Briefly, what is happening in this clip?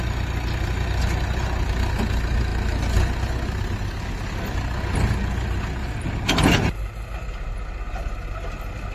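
Mahindra 575 tractor's diesel engine running steadily as it pulls a trailer over rough ground.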